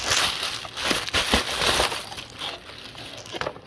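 Plastic bubble mailer crinkling and rustling as it is opened and handled, loudest in the first two seconds and softer after, with a few small knocks.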